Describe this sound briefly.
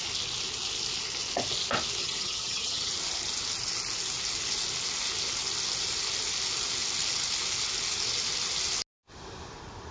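Chicken and broccoli sizzling steadily in a frying pan.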